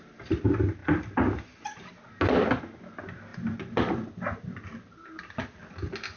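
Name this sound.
mini fridge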